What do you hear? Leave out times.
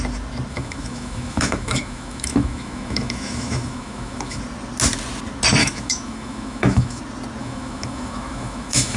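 Small flush cutters snipping excess component leads on a soldered circuit board.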